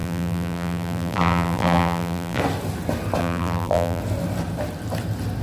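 A wooden spatula stirring thick tomato curry in a non-stick frying pan, knocking and scraping against the pan about six times in quick succession, with the curry sizzling faintly underneath.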